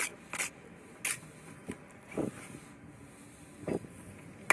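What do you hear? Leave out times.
Bricklaying trowel work: a steel trowel scraping mortar and tapping bricks into place.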